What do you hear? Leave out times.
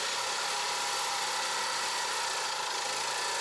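Small engine on a crawler-type pesticide sprayer being pull-started.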